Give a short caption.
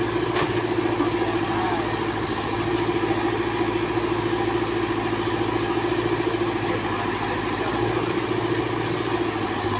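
Diesel engine of a backhoe loader running at a steady speed as it pushes soil with its front bucket, a constant drone that holds its pitch throughout.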